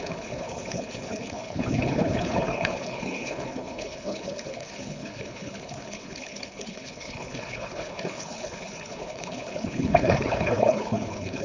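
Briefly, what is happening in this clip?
Scuba regulator exhalation bubbles.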